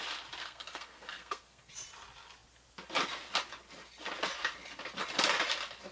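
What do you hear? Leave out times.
Dry whole brown rice grains poured from a bag into the metal hopper of a hand-crank grain mill, rattling in irregular bursts.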